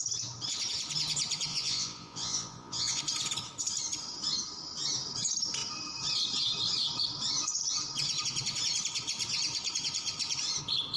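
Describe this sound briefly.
Kolibri ninja (konin) sunbird singing: bouts of fast, high-pitched trilling chatter broken by quick rising and falling sweeps, with short pauses between bouts. A faint steady tone runs underneath.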